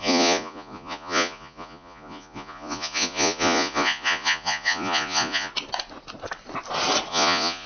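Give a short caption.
Close-miked eating sounds: noodles being slurped and chewed, in short, irregular spurts with brief pauses between.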